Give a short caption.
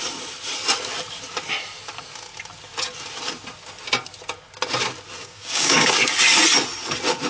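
Metal anchor strap being handled and worked around a mobile home's steel I-beam: irregular scraping, rubbing and light clinking of metal on metal.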